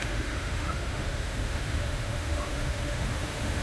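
Steady rush of an ornamental fountain's water jet splashing into its basin, with a low rumble underneath.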